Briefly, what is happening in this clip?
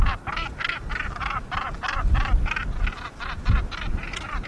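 Northern gannet colony calling.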